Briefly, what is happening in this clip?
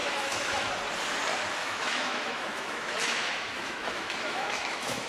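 Ice hockey play on an indoor rink.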